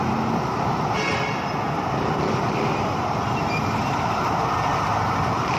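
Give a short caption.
An emergency vehicle's siren sounding continuously, pitched in a band that sweeps up and down, over the rumble of slow city traffic.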